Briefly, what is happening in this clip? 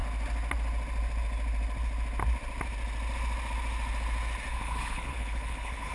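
Kawasaki KLR 650 single-cylinder dual-sport engine running under way, mixed with heavy wind rumble on the microphone.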